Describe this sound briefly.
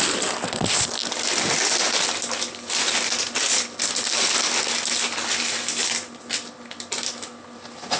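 Clear plastic packaging crinkling and rustling in gloved hands, in irregular bursts, as dressing supplies are unwrapped.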